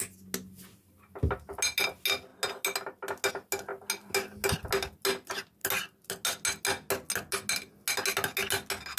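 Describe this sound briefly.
Metal spoon stirring slime in a glass dish: rapid, continuous clinking and scraping of metal against glass.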